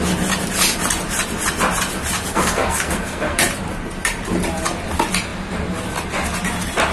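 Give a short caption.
Hands handling a battery charger's metal casing and circuit board: scattered clicks, taps and rubbing of parts and wires.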